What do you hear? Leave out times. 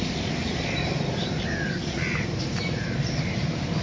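Birds calling.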